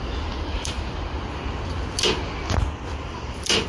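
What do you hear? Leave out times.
Fresh dill stems rustling and snapping as they are broken and pushed into the neck of a glass jar packed with vegetables.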